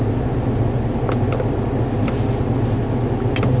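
Steady low hum of a 2003 Cadillac's engine idling, with a few soft clicks from the keys of a GM Tech 2 scan tool being pressed, two of them close together near the end.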